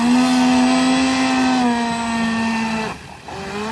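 Electric drive motor of an Amewi Princess 960 mm RC yacht, stock motor and ESC on a 4S LiPo, running at high throttle with a steady high whine. About three seconds in the throttle is cut for a moment, then the whine comes back, rising in pitch.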